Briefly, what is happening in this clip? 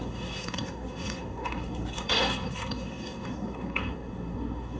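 Light clicks and taps of a spice jar, its shaker insert and a measuring spoon being handled on a stone countertop, scattered through.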